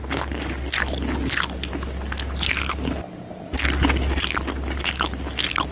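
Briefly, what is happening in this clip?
Close-miked chewing of a hand-fed mouthful of rice and chicken liver curry: a steady string of short mouth clicks and smacks.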